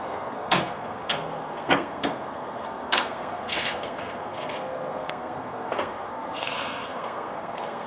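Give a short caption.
A 2017 Toyota RAV4's hood being unlatched at the front and lifted open: a string of sharp clicks and clunks.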